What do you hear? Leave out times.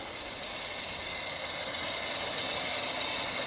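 Garden-railway model trains rolling along 45 mm gauge track, a steady running clatter of wheels on rail.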